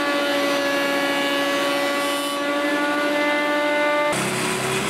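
Benchtop jointer-planer combination machine running with a steady motor whine as a beech board is passed over the cutterhead to flatten one face. A little past four seconds in, the pitch steps up slightly and a hiss joins.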